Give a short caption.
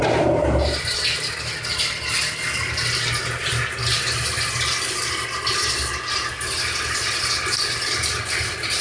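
Water running faintly, a steady uneven hiss.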